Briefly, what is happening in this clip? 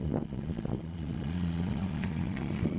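Bobcat 316 mini excavator's Kubota three-cylinder diesel running steadily as the boom, arm and tracks are worked. Its note dips and recovers now and then, with a few sharp metal clanks.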